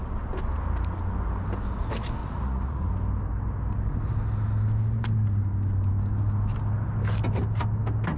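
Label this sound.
car hood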